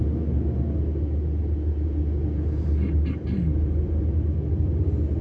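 Steady low rumble of a Volvo FH 540 truck's diesel engine and tyre noise, heard inside the cab while cruising on the highway.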